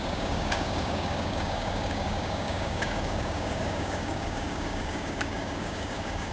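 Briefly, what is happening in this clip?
Model railway diesel locomotive running with a steady engine hum.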